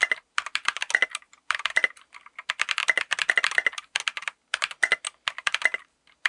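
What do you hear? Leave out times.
Fast typing on a 60% mechanical keyboard with stock Tecsee Purple Panda tactile switches and SA-profile keycaps: a dense, quick run of key clicks and bottom-outs.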